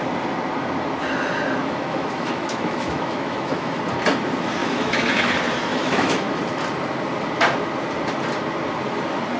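Düsseldorf Stadtbahn light-rail car running along its track, heard from inside the passenger compartment: a steady rumble of wheels and motors, with a few sharp clacks as the wheels pass rail joints, the loudest about seven seconds in.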